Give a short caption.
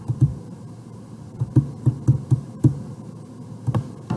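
A stylus tapping and writing on a touchscreen: scattered soft taps and clicks, about eight of them at uneven intervals.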